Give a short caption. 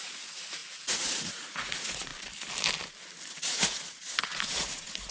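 Thin plastic bag and plastic sheet crinkling and rustling as hands gather scraped pine resin and bark crumbs.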